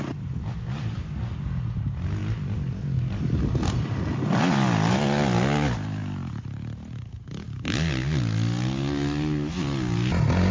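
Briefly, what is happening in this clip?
Dirt bike engine revving.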